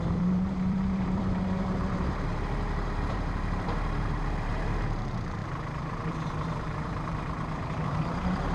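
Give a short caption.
2005 New Holland TC30 compact tractor's diesel engine running as the tractor drives, its note rising and falling several times.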